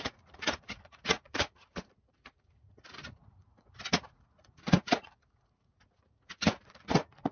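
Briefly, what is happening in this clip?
Irregular clicks and knocks of small hard parts being handled and set down on a wooden workbench.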